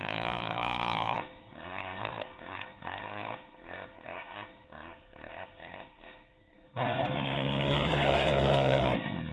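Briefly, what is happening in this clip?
Dirt bike engine revving up and down over and over as it rides the trail.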